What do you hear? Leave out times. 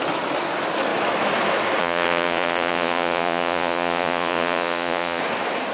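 Bassett-Lowke O gauge live-steam Enterprise locomotive and tender running on three-rail tinplate track.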